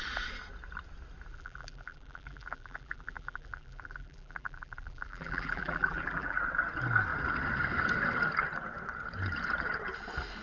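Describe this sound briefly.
Scuba diver's regulator breathing heard underwater.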